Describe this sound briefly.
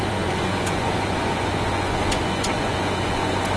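Steady flight-deck noise of a Boeing 747-400ERF freighter on the ground: the engines at idle and the air-conditioning and equipment hum, with constant low and high tones.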